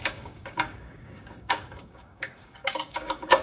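Hand ratchet clicking in short strokes while loosening the oil pickup tube bolt on a Ford Coyote V8. A few separate clicks come first, then a quicker run of clicks in the last second and a half.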